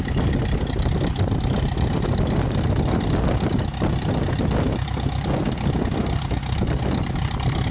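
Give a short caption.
Aeronca L-3's small four-cylinder Continental engine idling steadily.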